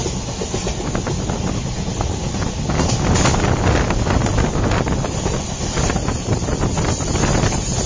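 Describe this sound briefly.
Passenger train running along the track, steady rumble and rattle of the wheels and coaches, with wind buffeting the microphone.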